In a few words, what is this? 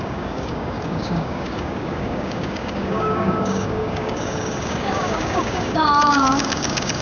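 crowd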